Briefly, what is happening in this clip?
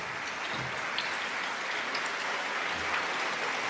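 Concert hall audience applauding steadily as the conductor takes the podium.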